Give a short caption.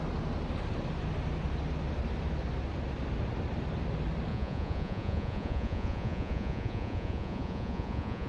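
Steady street traffic noise, a low rumble of vehicle engines with double-decker buses running close by.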